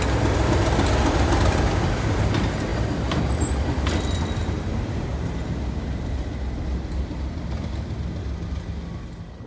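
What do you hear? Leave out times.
Class 37 diesel locomotive's English Electric V12 engine running with a steady low drone as the locomotive rolls past. The sound grows louder as it comes closest.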